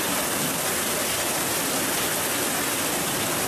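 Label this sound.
rain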